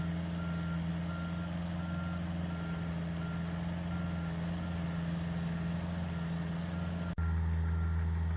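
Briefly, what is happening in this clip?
Komatsu mini excavator's diesel engine running steadily while its travel alarm beeps over and over at an even rate as the machine tracks along.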